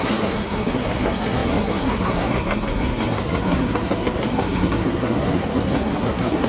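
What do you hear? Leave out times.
Freight train's cars rolling steadily past: boxcars, covered hoppers and tank cars, with a continuous rumble and the clickety-clack of steel wheels over the rail joints.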